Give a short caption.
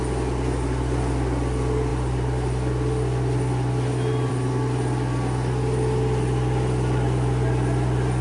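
Pull-out facial tissue making machine running: a steady, loud low mechanical hum of its motors and rollers, with no let-up.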